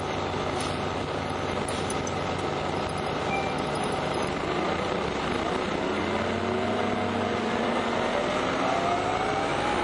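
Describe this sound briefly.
Orion V city bus's diesel engine running at a steady note, with a few faint clicks.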